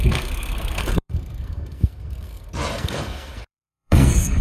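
BMX bike riding on pavement: tyre noise and rattling of the bike, with a couple of light knocks from landings. The sound comes in short spliced clips and cuts out abruptly twice, the second time for about half a second, before a louder rumbling clip near the end.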